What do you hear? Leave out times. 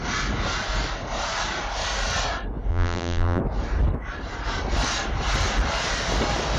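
Heavily distorted audio of a Klasky Csupo logo played backwards.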